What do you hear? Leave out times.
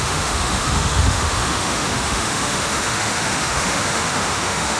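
Curtain waterfall of many thin streams spilling over a rock ledge into a pool, making a steady, even rush of falling water.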